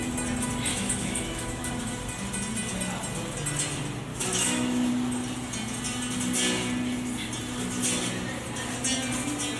The Loop, Chicago, IL, USA - washington subway
this is a daily walk to the blue line recorded on a binaural mic. that being said it's best listened to with headphones.